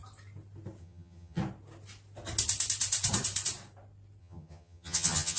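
Gas hob's electric spark igniter clicking rapidly as the burner knob is held in to light it, in two runs of about a dozen clicks a second, with a few soft knocks before them.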